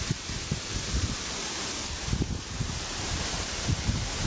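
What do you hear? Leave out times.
Small waterfall splashing down a stone wall into a stream: a steady rushing hiss, with low gusts of wind rumbling on the microphone.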